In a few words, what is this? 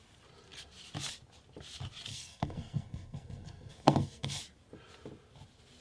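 pencil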